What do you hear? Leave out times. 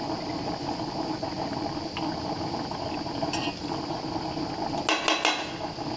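Cooking utensil sounds.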